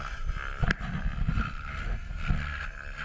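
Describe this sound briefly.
KDS Agile 7.2 RC helicopter in flight, its rotor and drive whine rising and falling as it manoeuvres, over a low rumble of wind on the microphone.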